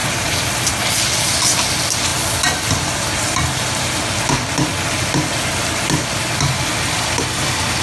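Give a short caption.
Pot of ground beef and onions simmering on the stove.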